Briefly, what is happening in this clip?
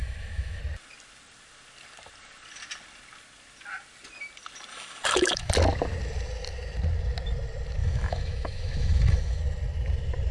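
Low, noisy rumble of canal water churning around a submerged camera.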